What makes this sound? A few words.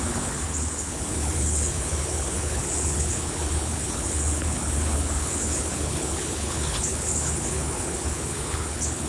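insect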